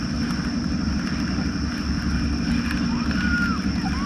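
Steady low outdoor rumble with a thin, constant high-pitched hum over it. From about three seconds in come a few short, rising-and-falling whistled bird calls.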